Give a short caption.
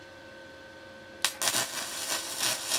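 Stick (arc) welding on steel.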